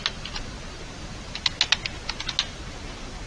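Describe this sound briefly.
Computer keyboard being typed on slowly: a dozen or so faint, separate key clicks at irregular intervals.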